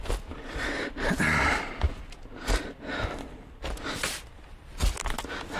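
Footsteps on a dry forest trail of pine needles and twigs, with small twigs crackling and snapping underfoot, the sharpest snaps about four and a half seconds in. A louder breathy rustle comes about a second in.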